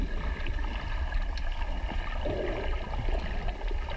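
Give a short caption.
Underwater ambience.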